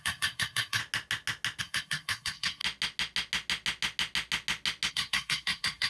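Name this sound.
hammer and chisel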